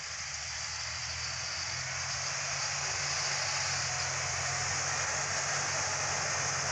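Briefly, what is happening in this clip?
Large John Deere tractor's diesel engine running steadily under load as it pulls a disc harrow.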